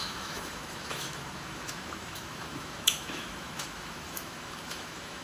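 A person biting and chewing corn on the cob close to the microphone: faint wet mouth sounds with scattered small clicks, the sharpest about three seconds in.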